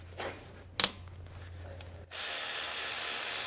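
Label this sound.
hiss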